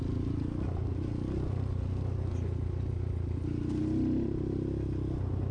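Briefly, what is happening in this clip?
Dirt bike engine running steadily at trail speed, heard from on the bike.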